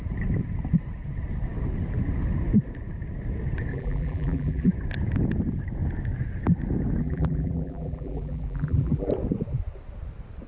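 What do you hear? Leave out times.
Muffled low rumble of water moving over an underwater camera housing, with scattered clicks and faint steady tones.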